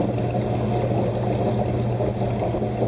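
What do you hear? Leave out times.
Water pouring steadily from a filter return into the fish water, an even splashing wash over a low steady hum that does not change.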